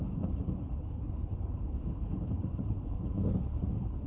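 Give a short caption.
Small route bus running, heard from inside the cabin: a steady low rumble of engine and road noise with a faint constant whine and a few light knocks.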